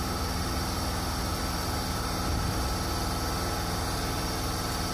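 Steady hum of a Hokuso Railway 7500 series electric train standing at an underground platform with its doors open, with a faint steady tone over it and a brief low thump about two and a half seconds in.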